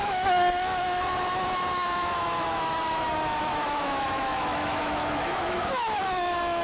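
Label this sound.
commentator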